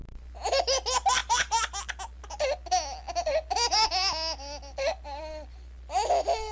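A baby laughing in runs of quick, high-pitched belly laughs, each run made of rapid pulses, with short pauses between runs and a steady low hum underneath.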